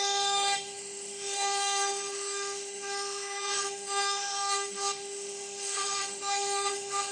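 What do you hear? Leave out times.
CNC router spindle running with a steady high whine while its V-bit carves a decorative pattern into a wooden door panel, with a hissing cutting noise that swells and fades as the bit works along the curves.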